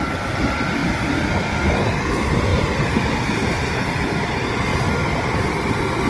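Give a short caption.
Kubota combine harvester's diesel engine running steadily as it crawls through a flooded paddy.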